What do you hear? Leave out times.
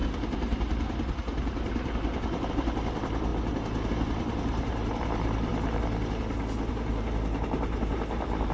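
Wildfire-fighting helicopter flying, its rotor beating steadily with a low, continuous engine tone.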